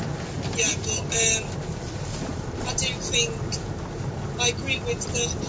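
Steady car cabin noise while driving, a low rumble of engine and tyres, with faint speech coming and going over it.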